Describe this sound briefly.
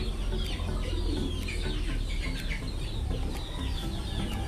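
Chickens clucking and small birds chirping continuously in the background, with a steady low hum underneath.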